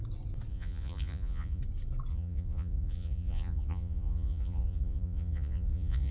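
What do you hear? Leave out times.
A man chewing mouthfuls of chow mein noodles and saucy Panda Express chicken and shrimp, with scattered wet smacks and clicks of the mouth. A steady low hum runs underneath.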